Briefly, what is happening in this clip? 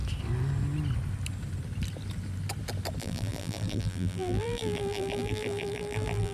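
Runs of quick soft clicks, likely mouth clicks or smacks made to a baby monkey.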